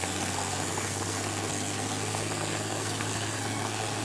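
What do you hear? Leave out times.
A Rolls-Royce Merlin supercharged V12 aero engine running on a test stand with its propeller turning, at an uneven idle.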